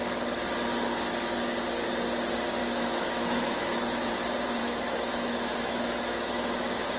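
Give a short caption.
Electric angle-bar bending machine running steadily as it rolls a steel angle bar into a ring.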